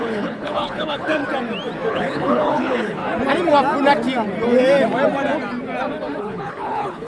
... the match in full swing...
Southern Province, Zambia, 14 July 2018